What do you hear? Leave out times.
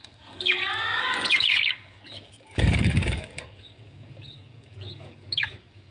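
Caged budgerigars chirping in short, high, repeated calls.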